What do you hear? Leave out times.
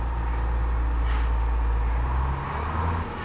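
Truck crane's diesel engine running with a low, steady rumble.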